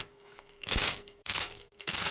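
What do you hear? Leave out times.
Handling noise as things are picked up and set down on a bed: rustling and sharp knocks in irregular bursts from a wicker basket of pens, a coloring book and the bedspread.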